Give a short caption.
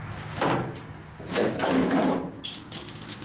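Sheet-metal floor patch being handled and fitted by hand in a truck's cab floor: scraping and clunks of metal against metal.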